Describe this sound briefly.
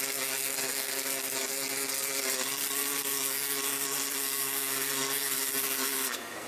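Robotic MIG welding arc.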